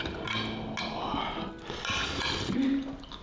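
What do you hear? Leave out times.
Metal spoon scraping and clinking against a glass baking dish as sauce is scooped out: a run of sharp clicks and scrapes.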